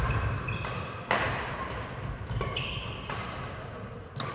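Badminton rally: rackets striking the shuttlecock in a series of sharp smacks about once a second, with shoes squeaking briefly on the court floor between hits.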